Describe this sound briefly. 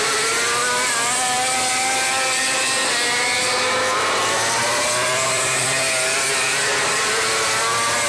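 Several 800 cc four-cylinder MotoGP race bikes at full throttle, their engine notes rising in repeated sweeps as they accelerate and change gear.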